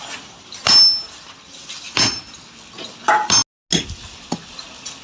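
Hammer striking a hand-held chisel to cut steel wire against a metal block: about five sharp metallic clinks, roughly one a second, the first ringing briefly.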